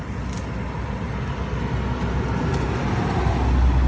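Low rumble of a passing motor vehicle, growing louder toward the end.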